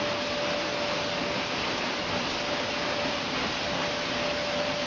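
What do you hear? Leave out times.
Raisin processing line machinery running: a steady rushing mechanical noise, as of blowers and vibrating feeders, with one steady tone running through it.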